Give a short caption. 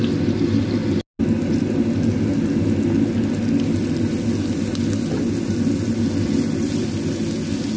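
Hot oil sizzling steadily in a frying pan as cubes of tofu fry.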